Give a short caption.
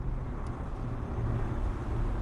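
Yamaha SMAX 155 scooter's single-cylinder engine running while riding, heard under steady wind rushing over the camera microphone.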